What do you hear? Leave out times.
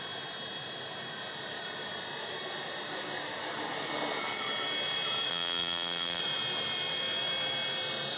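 A WLToys V915 scale RC helicopter, modded with an Esky 370 motor, runs with a steady high electric whine over a whirring rotor hum.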